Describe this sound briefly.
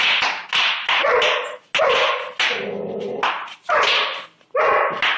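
A large black dog barking over and over in quick runs with only brief pauses, reacting to bubble wrap being popped under bare feet.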